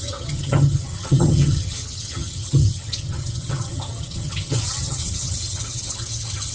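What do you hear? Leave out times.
Kitchen faucet running steadily into the sink.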